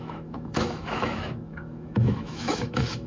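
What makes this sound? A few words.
spoon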